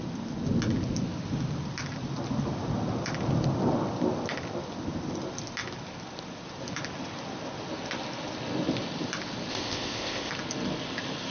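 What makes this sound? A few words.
thunderstorm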